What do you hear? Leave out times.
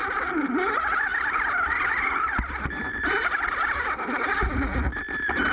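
HPI Savage Flux brushless electric RC monster truck crawling over river rocks: a loud, wavering motor and drivetrain whine.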